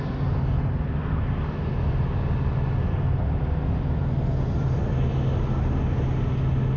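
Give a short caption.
Heavy tow truck's diesel engine running steadily while its hydraulic winch controls are worked to take up the cable on the stuck semi.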